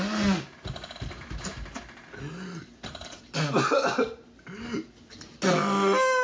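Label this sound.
person retching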